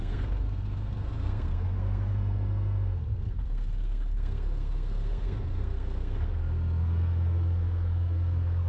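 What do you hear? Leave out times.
Small wooden fishing boat's engine running under way, a steady low hum whose pitch steps down and up several times as the throttle is changed.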